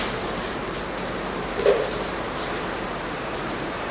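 Low, steady background hiss with a few faint, scattered crackles from an open fire burning in a brick fire pit, and one brief soft sound about two seconds in.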